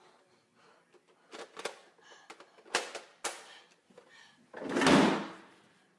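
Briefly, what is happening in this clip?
Irregular clicks, knocks and clatter of plastic toy foam-dart blasters being handled.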